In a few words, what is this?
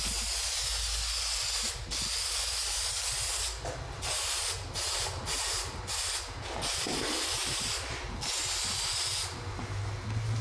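spray can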